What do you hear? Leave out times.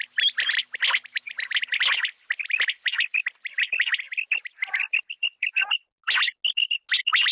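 Common quail calling.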